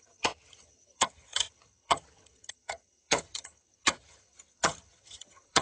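A hand tool striking a wooden stake held against a log, about ten sharp knocks with a dull thud, spaced unevenly roughly half a second to a second apart.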